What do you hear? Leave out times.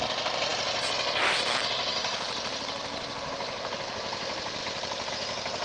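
Two-wheel power tiller's engine running steadily as it ploughs a wet paddy field.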